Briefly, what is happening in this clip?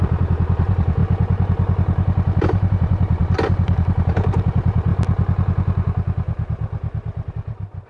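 Honda CMX500 Rebel's parallel-twin engine idling steadily with an even, pulsing beat.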